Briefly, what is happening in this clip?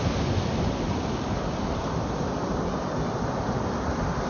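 Ocean surf breaking and washing up the sand around the rocks of a jetty, a steady rush that swells and eases with the waves.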